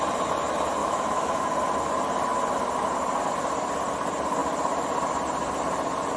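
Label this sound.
air compressor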